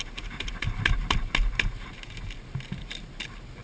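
Rapid clicks, knocks and rustles of a motocross glove brushing and bumping close to a helmet camera's microphone. They are thickest in the first two seconds, then fade to a faint rustle.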